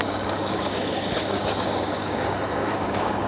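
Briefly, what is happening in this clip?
Small motorboat's engine running steadily with an even low hum, over the rush of water and wind as the boat moves along.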